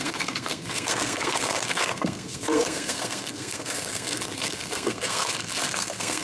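Plastic packing material, bubble wrap and a thin foam wrapping sheet, crinkling and rustling as it is handled and unwrapped from a small part. The rustle is irregular and crackly, with a few sharper clicks.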